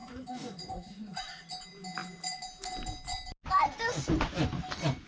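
A small metal livestock bell clanking over and over in an uneven rhythm of short rings. About two-thirds of the way through it cuts off abruptly and voices follow.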